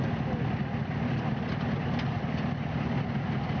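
An engine running steadily at idle, a continuous low drone, with a few light clicks from hand tools working on a car's front end.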